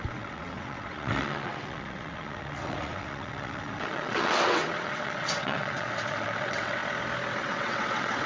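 Land Rover Defender 90 with a swapped-in BMW engine running steadily. A short, loud rush of noise comes about halfway through, with a few knocks around it.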